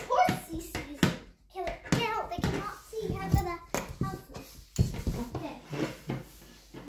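Plastic toy horse hopped along a wooden floor, its hooves clacking in a run of quick, irregular knocks, with a child's voice in between.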